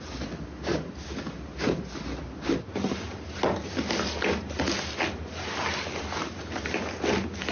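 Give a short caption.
Iceberg slime being pressed and kneaded by hand, its dried crust crackling and crunching in a dense run of tiny clicks.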